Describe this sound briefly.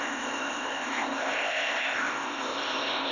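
Handheld electric air blower running steadily, blowing into a split AC outdoor unit's fan and coil to dry it after washing. A steady motor hum sits under the rush of air, which swells a few times.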